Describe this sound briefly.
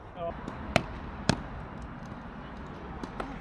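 Tennis balls struck by rackets and bouncing on a hard court during doubles rallies.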